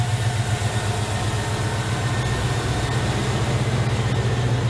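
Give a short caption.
The 1991 GMC Sierra's original 5.7-litre V8 being started.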